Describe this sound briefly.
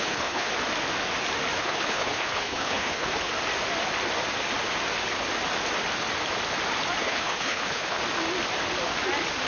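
Steady rush and splash of water pouring from a rock waterfall into a pool.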